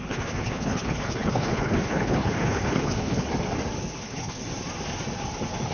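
Two coupled steam locomotives passing at close range: hissing steam and exhaust with the rumble of running gear on the rails. The hiss thins out about three and a half seconds in as they draw away.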